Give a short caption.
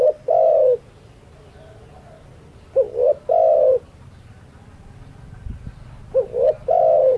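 Spotted dove (tekukur) cooing.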